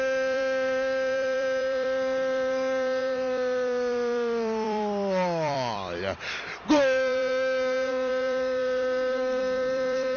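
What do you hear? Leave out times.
A football radio commentator's long drawn-out goal cry, 'gooool', celebrating a converted penalty.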